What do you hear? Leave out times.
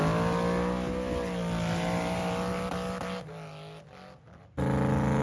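Pickup truck engine revving hard with the tyres spinning in a smoky burnout, its pitch sweeping up.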